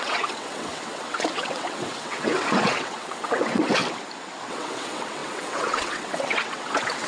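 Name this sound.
wading footsteps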